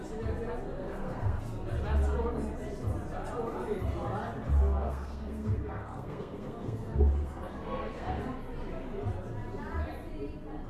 Zürich West, Schweiz - 4. Akt
4. Akt, Heinrichstr. 262, 8005 Zürich